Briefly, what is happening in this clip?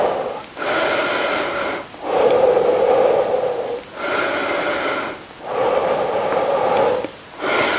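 A man taking slow, deep breaths in and out to recover after a set of push-ups.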